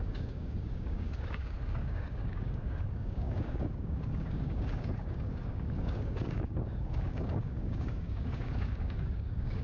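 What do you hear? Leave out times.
Downhill mountain bike on a dirt trail: a steady rumble of wind on the microphone with tyres running over the dirt and the bike rattling and clattering over the bumps in many quick knocks.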